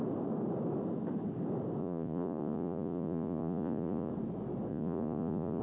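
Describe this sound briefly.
Battle soundtrack of continuous rumbling gunfire and artillery.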